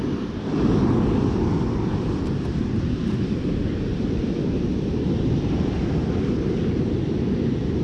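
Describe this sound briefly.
Wind buffeting the microphone, a steady low rumble, mixed with breaking surf washing up the beach.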